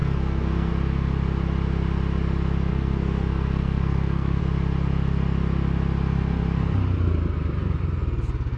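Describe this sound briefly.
An engine running steadily at one constant speed, with a few sharp metallic clanks and knocks over it.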